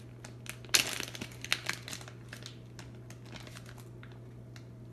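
Thin clear plastic bag around a wax melt crinkling as it is handled, in quick crackles through the first two seconds, loudest about a second in. A faint steady low hum continues throughout.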